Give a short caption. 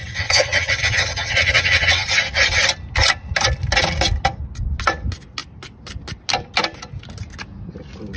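A brush scrubbing rust and dirt off a rusty wheel hub in rapid back-and-forth strokes.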